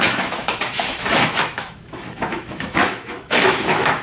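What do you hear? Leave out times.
Paper shopping bags and luggage being shifted around by hand: a run of rustles, scrapes and knocks.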